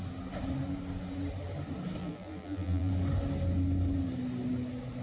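Mangusta 72 motor yacht's engines running at speed with a steady drone, together with the rush of water off the hull as it pushes through the inlet waves. The low rumble grows louder about two and a half seconds in.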